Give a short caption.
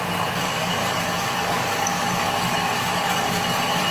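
Electric motor of a home-made belt-driven lathe starting and spinning up.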